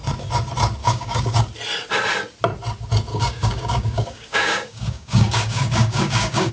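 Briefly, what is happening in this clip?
A Japanese pull saw cutting a softwood board by hand, in bouts of rapid strokes with short pauses between.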